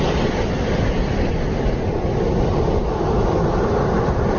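Large ocean waves breaking on a sand beach: a steady rushing surf, with wind buffeting the microphone.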